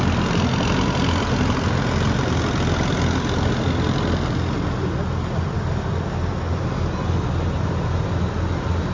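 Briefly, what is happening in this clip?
Rice combine harvester engine running steadily with a deep, even rumble.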